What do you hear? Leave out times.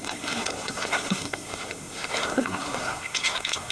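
Hunters' footsteps through dry grass and sand, with gear and rifles rattling: scattered small clicks and knocks.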